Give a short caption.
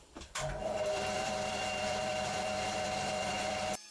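Bandsaw running and cutting through a wooden block.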